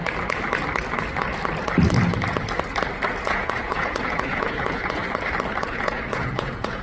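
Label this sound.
applause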